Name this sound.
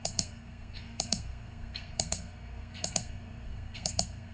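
computer mouse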